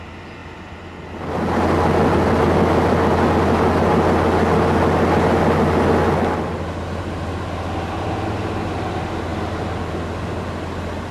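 Diesel train at a station, its engine running with a steady low hum. A much louder rushing noise comes up about one and a half seconds in and eases back after about six and a half seconds.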